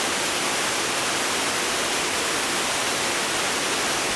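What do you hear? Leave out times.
Fast, turbulent creek water, swollen by recent rain, rushing through whitewater rapids: a loud, steady rush of water with no let-up.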